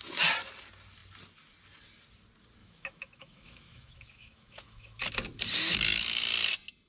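A handheld power tool runs in two bursts of about a second and a half each, near the end. Each starts with a rising whine as the motor spins up. They are preceded by a few light knocks and clicks of work on the truck.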